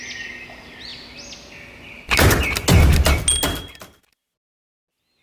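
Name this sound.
songbird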